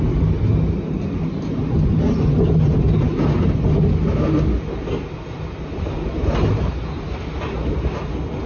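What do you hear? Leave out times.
New York City subway 1 train running through a tunnel, heard from inside the car: a steady rumble of wheels on rail with irregular clatter.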